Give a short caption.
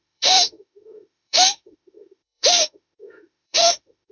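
A person's rhythmic forceful breathing in a yoga breathing exercise.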